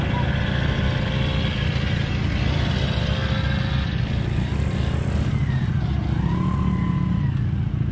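Dirt bike engine running steadily under a rider, a dense low rumble with no breaks.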